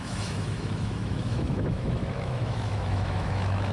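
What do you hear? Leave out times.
A de Havilland Canada DHC-6 Twin Otter taxiing on its two PT6A turboprop engines, with a steady low propeller drone.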